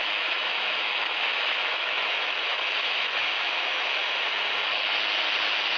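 Steady hiss of static from a Grundig Yacht Boy 215 portable radio's speaker while its tuning knob is turned: the set is tuned between stations, with no signal locked in.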